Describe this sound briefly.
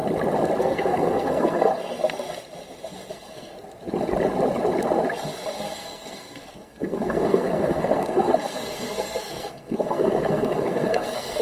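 Scuba diver breathing through a regulator underwater.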